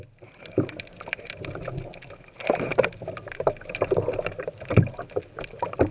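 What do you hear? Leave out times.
Underwater sound picked up by a diving camera: muffled water rushing and sloshing.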